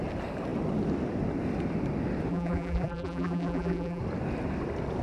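Sea surf washing and churning in the shallows right at the microphone, with wind noise on the microphone: a steady rushing noise.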